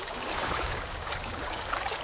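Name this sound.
water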